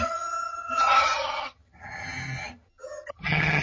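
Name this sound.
animal calls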